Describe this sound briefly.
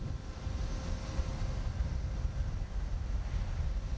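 Airbus A330-300's Rolls-Royce Trent 700 turbofans running at low thrust as the airliner taxis, a steady low rumble with a faint held whine.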